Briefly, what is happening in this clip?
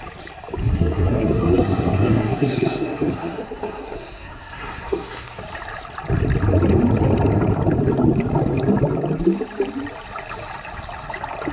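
Scuba divers' exhaled air bubbling out of their regulators, heard under water.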